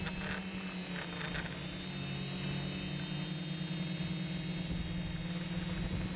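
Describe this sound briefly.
Drone's propellers and motors buzzing steadily, the hum shifting slightly up and down in pitch, over a thin steady high whine.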